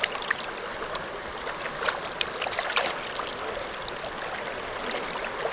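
Shallow river current rushing steadily past a wading angler, with a few small splashes and clicks in the first half.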